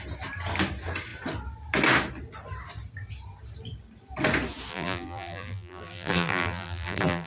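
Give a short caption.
Okra pods being washed by hand in a plastic basin of water, with splashing and a run of knocks and clatters as the basin and plastic bowls are handled on a wooden table.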